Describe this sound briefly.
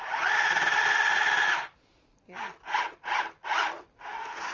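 A small combat robot's electric drive motors and gearboxes whining as its wheels spin and scrub on concrete, in short jerky bursts as it darts back and forth.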